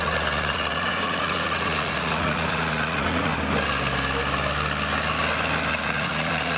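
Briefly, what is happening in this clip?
A Zetor farm tractor's diesel engine working hard as the tractor drives through deep mud and climbs out.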